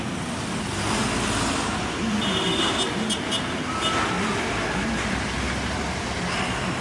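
Busy road traffic: engines of passing army trucks, cars and motorbikes running. Short horn toots sound about two and a half seconds in and again near the end.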